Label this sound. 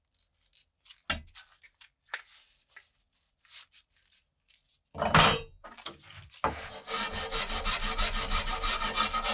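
wire brush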